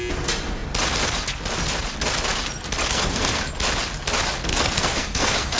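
A handgun fired over and over in a steady string of shots, about two a second.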